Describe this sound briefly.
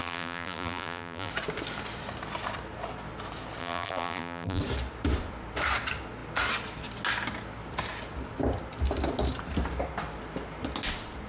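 Rustling, crinkling and tearing of the blister-card packaging of a JB Weld KwikWeld two-part epoxy as it is opened and its tubes taken out.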